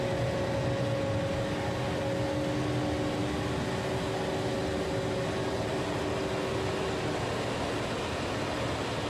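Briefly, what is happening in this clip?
Plastic pipe extrusion line running: a loud, steady whirr of the extruder's motors and blowers, with a few steady hum tones.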